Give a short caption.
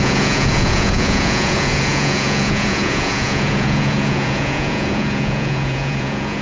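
Twin 600 hp Cummins marine diesels running steadily with the boat under way, a deep even drone over a broad hiss.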